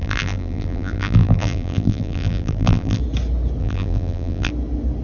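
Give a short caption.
Handling sounds of a Sony WM-EX808 cassette Walkman: scattered clicks, taps and scrapes of its metal-and-plastic body being turned and pressed in the hand, and of its cassette door being opened. A faint steady hum sits underneath.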